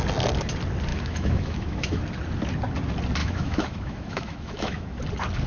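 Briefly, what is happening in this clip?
Low, steady rumble of a boat's Volvo Penta 5.7 V8 inboard engine under way, with wind buffeting the microphone throughout.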